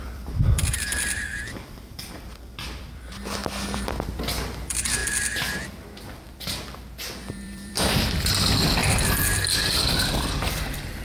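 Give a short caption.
A hand-held phone being carried through a house: handling rustles and a few sharp knocks.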